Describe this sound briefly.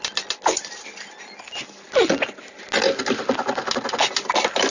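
Hands fitting parts back onto a Miele washing machine's casing: irregular clicks, taps and scrapes.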